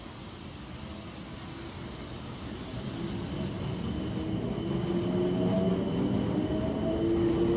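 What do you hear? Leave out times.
South Western Railway Class 455 electric multiple unit pulling away and accelerating past: its traction motors whine in rising steps of pitch over the rumble of wheels on rail.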